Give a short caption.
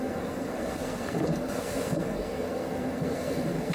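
Cast lead bullets being sized in a cast-iron reloading press with a .446 sizing die: a few scattered short metal clicks and knocks.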